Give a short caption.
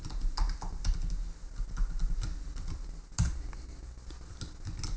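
Typing on a computer keyboard.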